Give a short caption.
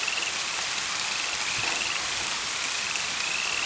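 Frogs calling over steady rain.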